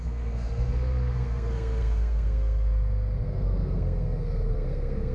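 2017 Ski-Doo Summit 850 E-TEC snowmobile's two-stroke twin engine running at low revs, its pitch sinking slowly over the last few seconds.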